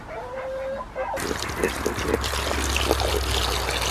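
Water pouring from a jug into a pan on the ground, a steady splashing pour that starts about one and a half seconds in. Before it, faint calls from the poultry.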